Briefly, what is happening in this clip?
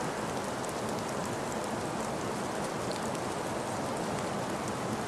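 Steady rain falling, an even hiss of noise with scattered faint drop ticks.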